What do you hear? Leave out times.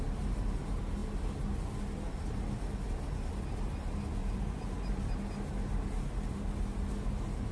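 Bakery dough machinery, a dough sheeter and a motor-driven rotating flour table, running: a steady mechanical hum and rumble.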